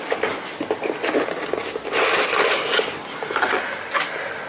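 Cardboard and paper packaging of a phone box rustling and clicking faintly as it is handled, with a louder stretch of rustling in the middle.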